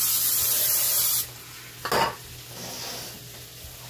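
Aerosol cooking spray hissing steadily into a hot cast-iron skillet, cutting off about one and a half seconds in. A sharp knock follows a little later, the loudest sound, then faint sizzling of the oiled pan.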